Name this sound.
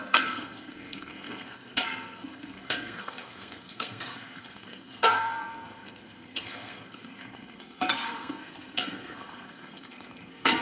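spatula and wok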